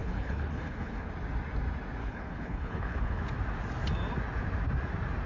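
Steady road and tyre noise of a moving car, a low rumble with a hiss above it.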